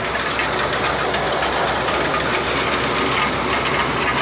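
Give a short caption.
Engine-driven corn sheller running steadily: a small engine's steady drone under a dense rushing noise from the shelling machine.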